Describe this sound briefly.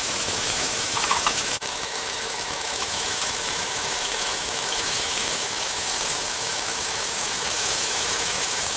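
Oil sizzling in frying pans as chopped onion and chicken thighs fry, a steady hiss that changes level abruptly several times.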